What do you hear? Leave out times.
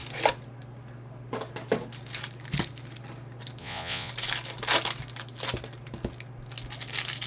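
Foil wrappers of baseball card packs crinkling and rustling as they are handled and pulled from an opened hobby box, in irregular bursts, over a low steady hum.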